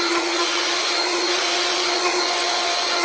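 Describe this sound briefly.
Electric power carving tool, such as a rotary grinder, running continuously with a steady whine and a hissing grind. Its pitch shifts slightly and its loudness swells now and then as it works the wood.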